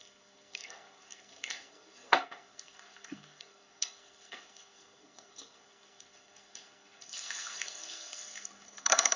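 Scattered drips and light splashes of water with small clicks and taps of glassware: liquid poured from a glass decanter into a glass bowl of water and stirred. Near the end a short splashing hiss and a quick clatter of brushes against glass paint jars.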